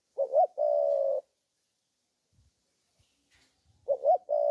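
Spotted dove cooing twice: each call is a couple of short rising notes followed by one long, slightly falling coo, the second call starting about four seconds in. A few faint low knocks come between the calls.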